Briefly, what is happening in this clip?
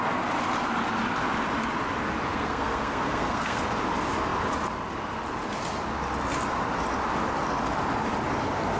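Road traffic on a city street.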